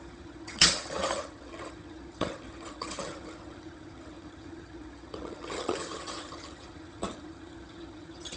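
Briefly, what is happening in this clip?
A small dog nosing and pushing a plastic water bottle around to shake treats out of it.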